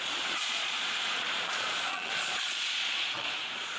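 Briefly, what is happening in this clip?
Ice hockey play heard through the rink glass: a steady hiss of skate blades on the ice.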